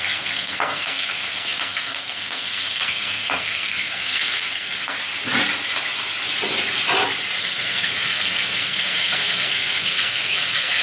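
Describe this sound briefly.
Turmeric-and-salt-rubbed prawns sizzling as they fry in hot oil in a nonstick kadai: a steady high hiss, broken by a few sharp clinks against the pan.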